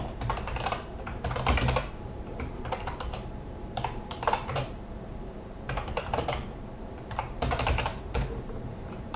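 Computer keyboard typing, faint, in about six short bursts of keystrokes with pauses between them.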